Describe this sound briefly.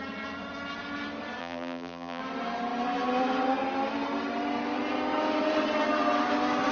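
Several Legends race cars with Yamaha 1250 cc motorcycle engines running on the oval, more than one engine heard at once.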